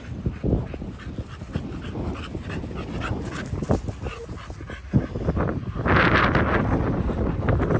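A blue fawn pit bull-type dog whining and panting during play, among scattered knocks and rustle from the phone being handled, with a stretch of hissing noise about six seconds in.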